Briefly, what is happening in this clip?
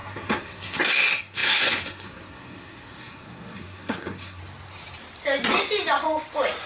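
Cordless drill/driver backing out the bolts that hold a Harley-Davidson batwing fairing's windshield.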